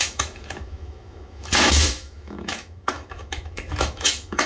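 18-gauge pneumatic brad nailer driving a brad into quarter-round trim: one sharp shot about two seconds in, with light clicks and knocks as the tool is set against the molding.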